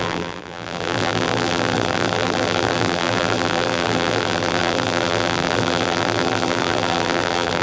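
Ferrari California T's 3.8-litre twin-turbo V8 running steadily, with a steady low hum under it. The sound drops briefly just under half a second in.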